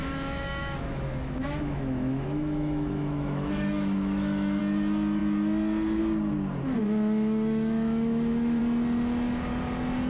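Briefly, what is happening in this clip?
Mercedes-Benz C300 race car's engine heard from inside the cockpit on a hot lap.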